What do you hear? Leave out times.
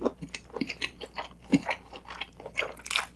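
Close-miked chewing of a toasted sandwich with sausages and shredded cabbage.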